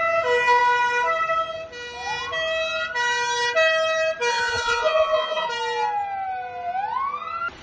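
Police vehicle sirens: one steps between pitches about twice a second, and a second wailing tone joins about two seconds in, rising, falling slowly, then sweeping up again. Both cut off abruptly near the end.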